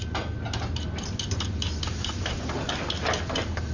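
Quick, irregular scraping strokes of a hand vegetable peeler on a raw potato, several a second, over a low steady hum. A single knock comes about three seconds in.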